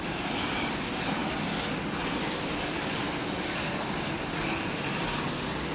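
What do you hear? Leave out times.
Chalkboard duster wiping chalk off a chalkboard: a faint, steady rubbing.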